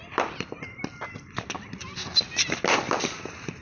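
A GM cricket bat striking a cricket ball in net practice, heard among a run of sharp knocks; the loudest knocks come a little over two seconds in and around three seconds in.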